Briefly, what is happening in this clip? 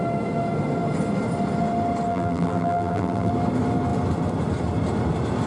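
Freight train passing close by: the wagons' wheels roll over the rails in a loud, steady rumble.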